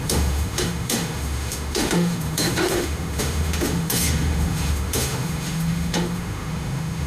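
Steel spatula knocking and scraping against a steel kadai as a tempering of peanuts, chillies and curry leaves is stirred, in irregular taps that thin out about six seconds in.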